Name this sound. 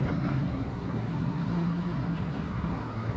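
motor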